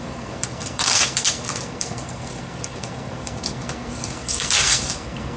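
Knife slitting packing tape on a cardboard shipping box, with the tape tearing: two short rasping bursts, about a second in and again near the end.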